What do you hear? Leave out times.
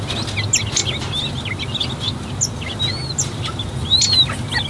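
King quail chicks peeping: many short, high chirps.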